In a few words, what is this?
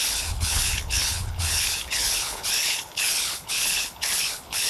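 spray paint can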